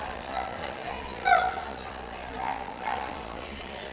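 A dog gives a single short, high-pitched bark about one and a half seconds in, over a background of people talking.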